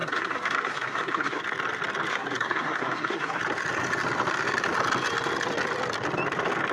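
Ride-on toy vehicle driving along a gravel road: a steady rattling rumble of its wheels over the gravel.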